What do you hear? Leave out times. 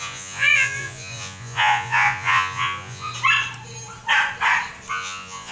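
Cats meowing at feeding time, a string of short, repeated meows with one longer wavering call, over a steady low electrical hum.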